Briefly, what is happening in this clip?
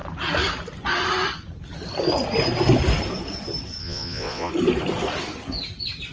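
Water lapping and splashing against a small boat's hull in a few soft bursts.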